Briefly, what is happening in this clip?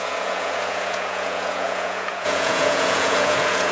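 Cat 584 forwarder running as it drives loaded with logs: a steady machine drone with held whining tones and a mechanical rattle from its tracked bogie wheels.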